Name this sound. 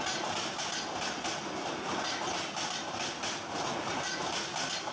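passenger train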